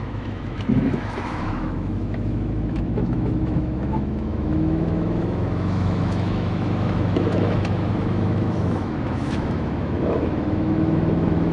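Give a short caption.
Turbocharged Subaru Forester's EJ20 flat-four with a big GT3582 turbo, under way: the engine note rises and falls back several times.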